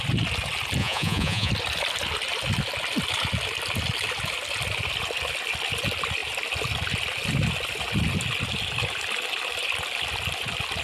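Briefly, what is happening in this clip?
Water welling up and trickling steadily into a shallow muddy puddle, a continuous running, gurgling sound, with irregular low bumps and splashes scattered through it.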